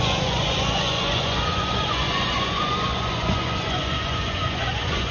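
Electric motor of a radio-controlled toy car whining, its pitch wandering up and down as the car speeds up and slows, over a steady background hiss.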